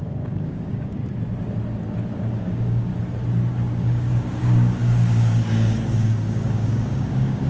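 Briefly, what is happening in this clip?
A vehicle's engine running while under way.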